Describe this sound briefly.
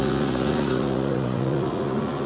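1979 twin-turbo Fox-body Mustang launching down a drag strip without boost, with the car in the other lane running alongside.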